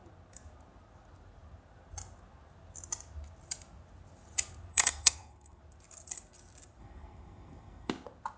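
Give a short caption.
Yellow plastic gashapon capsule being twisted and pried open by hand.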